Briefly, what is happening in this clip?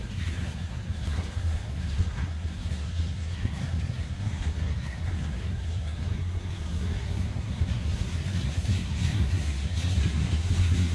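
Norfolk Southern freight train's covered hopper cars rolling past on the rails, a steady low rumble that grows louder.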